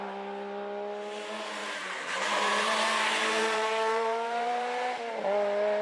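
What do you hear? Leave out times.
Rally car engines at full throttle pulling away through the gears: the pitch climbs in each gear and drops at each upshift.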